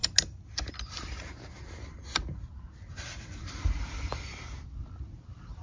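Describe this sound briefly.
Handling noise on the rifle and scope.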